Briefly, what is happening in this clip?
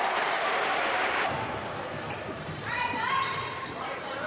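Basketball game sound in a gym: the ball bouncing, voices, and a crowd cheering.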